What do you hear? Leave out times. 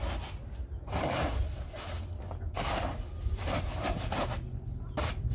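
Irregular knocks and short scrapes, about a dozen, with quiet gaps between them.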